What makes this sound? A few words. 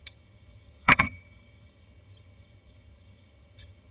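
hand tool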